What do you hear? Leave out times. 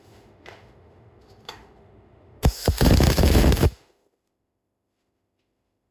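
MIG (GMAW) welding arc crackling as a galvanized steel tube is welded to a steel plate with the zinc coating left on, unprepared. It comes in two bursts.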